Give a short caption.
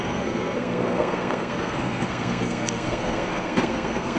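Heavy-lift crane helicopter's rotor and turbine engines running steadily overhead while it carries a slung load.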